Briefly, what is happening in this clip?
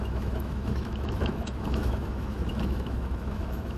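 Moving car heard from inside the cabin: a steady low road-and-engine rumble with scattered small clicks and rattles.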